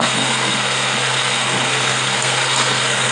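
Computer mouse clicking: one sharp click about a quarter second in and a few faint clicks near the end, over a steady low electrical hum and hiss.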